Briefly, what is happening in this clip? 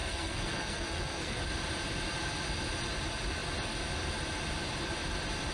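Steady machine drone: an even rushing noise with several constant high-pitched whines above it, unchanging throughout.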